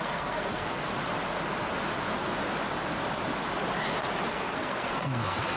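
Steady rush of a fast-flowing river. A brief low voice sound falls in pitch near the end.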